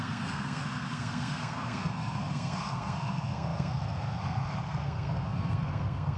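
Boeing 737's twin turbofan jet engines at take-off power as the airliner accelerates down the runway and rotates: a steady rumble and hiss with a faint high whine, growing slowly louder.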